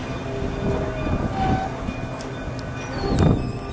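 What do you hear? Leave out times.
A train rumbling along with a few knocks.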